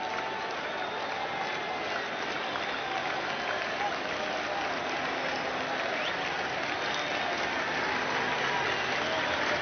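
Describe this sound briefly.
Ballpark crowd noise, a steady murmur and applause that builds slightly.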